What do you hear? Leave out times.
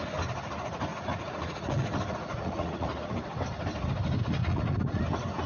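Narrow gauge steam-hauled train running along the line, heard from a carriage.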